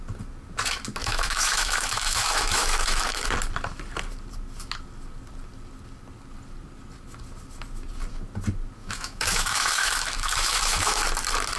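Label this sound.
card pack wrapper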